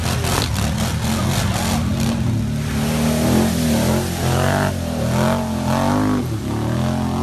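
ATV engine revving hard in repeated bursts, its pitch sweeping up and down as the quad ploughs through deep mud under load.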